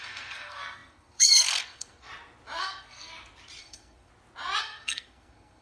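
Parrots squawking and chattering. The loudest is a harsh squawk a little after a second in, followed by shorter calls twice more.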